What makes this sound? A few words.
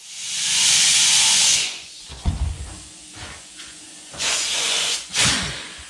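air grinder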